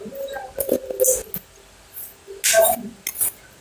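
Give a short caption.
Tarot cards being shuffled and drawn: a string of irregular sharp clicks and snaps of the card deck, with a faint murmured voice between them.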